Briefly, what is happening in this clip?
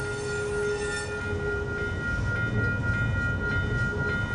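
Train rolling through a street grade crossing with a steady low rumble of wheels on rail, while the crossing's warning bell rings without a break as a steady high tone.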